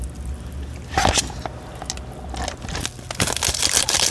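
Close-miked eating sounds of spicy instant noodles: chewing, with one sharp burst about a second in, then a dense run of crackly, wet noises near the end as chopsticks stir the noodles in the cup.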